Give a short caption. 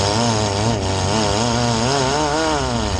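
Demolition derby car's engine, heard from inside the car, revving hard and rising and falling in pitch over and over as the car is driven, with brief dips in between.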